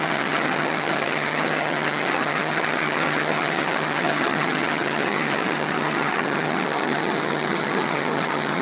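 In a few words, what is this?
flowing slurry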